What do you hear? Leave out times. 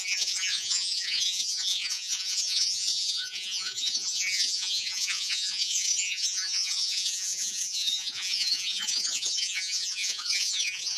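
Caged songbirds, a nightingale among them, twittering and singing without a break in a dense, high-pitched chorus.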